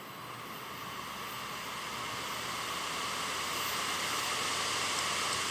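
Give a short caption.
Samsung Spinpoint F3 EcoGreen HD203WI 3.5-inch hard drive running with its cover off.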